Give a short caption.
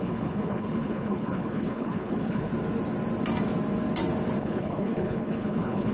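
Cooking utensils clink against a pan a few times, sharply, as vegetables are scooped out of steaming water, over a steady kitchen hum.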